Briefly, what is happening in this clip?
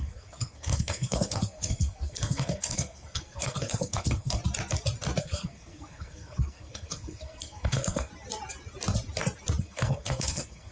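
Computer keyboard typing in several short bursts of keystrokes with brief pauses between them.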